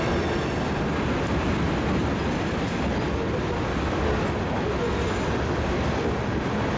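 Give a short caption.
Federal Signal mechanical crossing bell ringing steadily over the engine of a GE B39-8 diesel locomotive.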